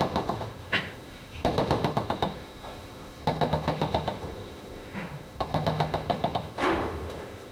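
Chalk on a blackboard drawing a row of coil turns. It comes as about five short runs of rapid tapping clicks, each under a second, with brief pauses between them.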